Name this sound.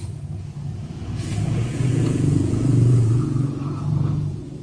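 engine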